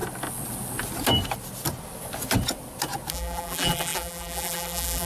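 Spring clips of a Dodge Challenger's plastic dash bezel snapping loose as the bezel is pried off: three sharp snaps about a second and a quarter apart, with lighter clicks between them.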